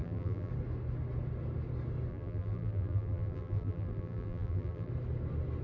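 Steady low engine hum with a faint rumble, unchanging throughout.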